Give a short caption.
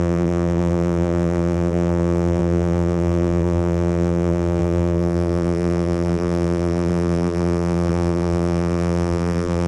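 Mercury 225 hp V8 four-stroke outboard running at steady cruising speed, with water rushing off the hull and wake.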